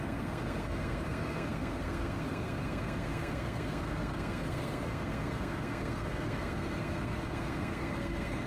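Steady interior hum of a KSF CT251 metro train car standing at a station platform with its doors open, with a thin steady whine above it.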